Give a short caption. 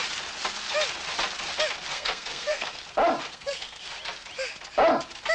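A large dog barking as it runs.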